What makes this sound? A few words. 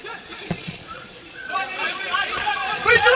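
shouting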